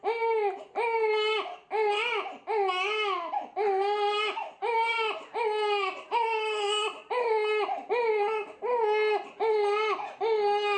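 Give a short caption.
Newborn baby crying.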